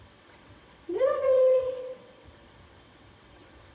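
A cat meowing once: one long call that sweeps up sharply about a second in, then holds and sags slightly before trailing off.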